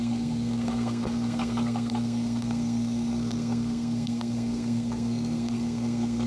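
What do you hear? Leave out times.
Maltese mother dog panting after whelping.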